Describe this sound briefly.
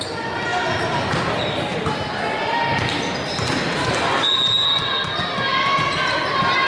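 Many voices of players and spectators talking and calling out at once, echoing in a large gymnasium, with volleyballs bouncing on the hardwood floor now and then.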